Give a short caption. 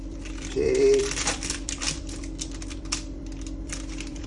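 Plastic instant-noodle packaging crinkling and rustling as it is opened and handled.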